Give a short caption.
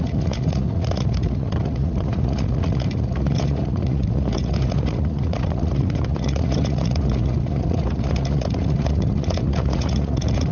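Car driving over a rough stone-paved road, heard from inside: a steady low rumble of engine and tyres with frequent small rattles and knocks throughout.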